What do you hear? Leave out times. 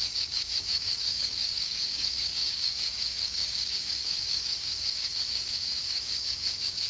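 Cicadas singing in a dense, unbroken chorus: a high, steady buzz with a fast pulse.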